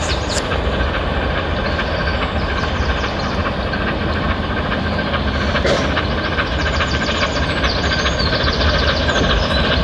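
Flying Scotsman, a three-cylinder LNER A3 steam locomotive, approaching from a distance: a faint rumble of the train that slowly grows louder, with one sharp knock about five and a half seconds in.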